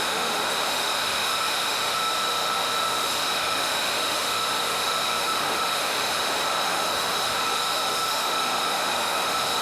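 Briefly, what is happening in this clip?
Steady whine of an F-35A's running F135 jet engine, holding fixed tones over a rushing noise.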